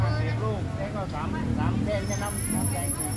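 Several people talking in Thai over a steady low rumble of street traffic with an engine running close by.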